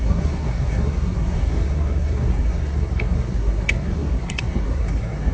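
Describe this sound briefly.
Car engine running at low speed, heard from inside the cabin as a steady low hum.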